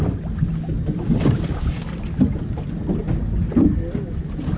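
Wind buffeting the microphone on an open boat, with a steady low rumble and a few short knocks. The loudest knock comes near the end.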